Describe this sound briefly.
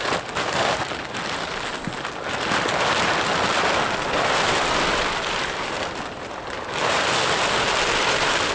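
Plastic tarp rustling as it is unfolded and thrown over a wooden ridge pole, with footsteps on the forest floor.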